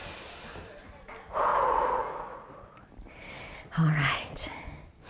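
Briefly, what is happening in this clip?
A woman breathing hard after an exercise set: a string of deep, audible breaths.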